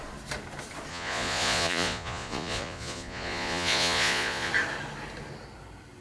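Sliding wardrobe doors being pushed along their rails on their wheels: a rolling, rubbing rumble that swells twice, with a few light knocks.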